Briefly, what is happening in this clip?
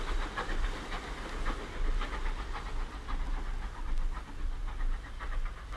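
SECR 'H' class 0-4-4T steam tank locomotive working hard up a steep gradient with a light two-coach push-pull train, recovering from a signal check: rapid, sharp exhaust beats that fade as it draws away.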